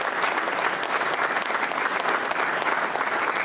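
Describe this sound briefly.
Audience applauding, with many hands clapping together.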